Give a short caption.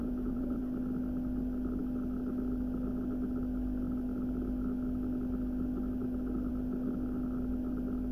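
A steady low hum with one constant tone and a low rumble beneath it, unchanging throughout.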